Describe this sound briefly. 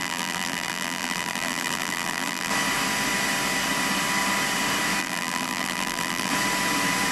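Food processor motor running with a steady whine, blending basil pesto while olive oil is added through the feed tube.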